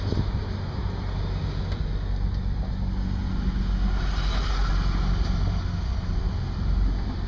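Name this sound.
car interior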